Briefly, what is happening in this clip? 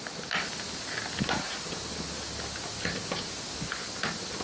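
Clear plastic binding strip of a loose-leaf binder being unclipped ring by ring with the fingers: a run of irregular small plastic clicks and snaps.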